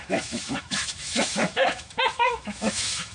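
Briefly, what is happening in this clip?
Shiba Inu growling and yapping in short bursts, over and over, as it plays at a push broom.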